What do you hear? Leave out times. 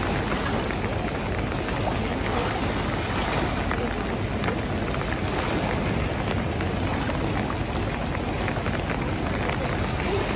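Steady rushing noise of the Narayani river in flood, swollen and fast-flowing, mixed with rain falling.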